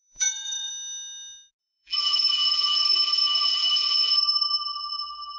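A bright chime sounds once and fades over about a second. Then a bell rings continuously for about three and a half seconds and cuts off suddenly.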